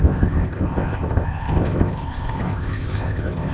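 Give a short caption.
Boat engine running steadily: a continuous low rumble with a faint, steady higher tone over it.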